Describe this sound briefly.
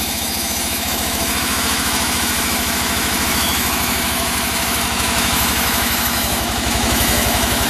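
Large sawmill band saw running with a steady engine drone.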